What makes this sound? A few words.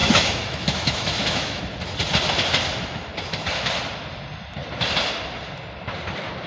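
railbus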